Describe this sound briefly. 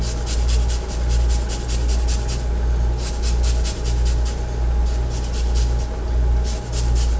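Lime zested on a Microplane rasp grater: several runs of quick, fine scraping strokes with short pauses between them, over a steady low hum.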